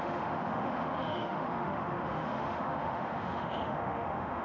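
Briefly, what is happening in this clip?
Steady outdoor wind rushing on the microphone.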